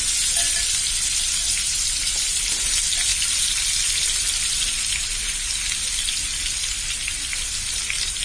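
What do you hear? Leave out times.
Raw mango pieces sizzling steadily in hot ghee in a kadhai, with a steel spoon stirring them and knocking against the pan now and then.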